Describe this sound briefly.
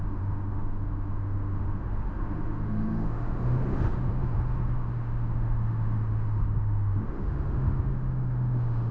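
2023 Volkswagen Golf R's turbocharged 2.0-litre EA888 four-cylinder engine running at held, raised revs, heard from inside the cabin.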